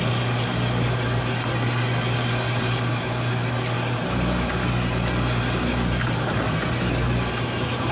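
A steady low machine hum with an even hiss, a deeper rumble joining about halfway through, and a few faint clicks.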